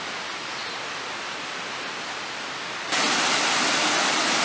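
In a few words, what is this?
waterfall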